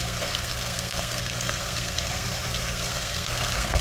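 Hot oil sizzling and crackling steadily as battered onion rings deep-fry in a pot, over a low steady hum. A sharp knock sounds just before the end.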